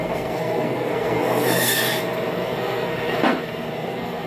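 Butchers' market din: a steady mechanical hum, a brief hiss about two seconds in, and a single sharp knock about three and a half seconds in.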